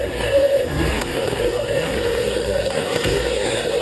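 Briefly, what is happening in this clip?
Go-kart motor running at speed.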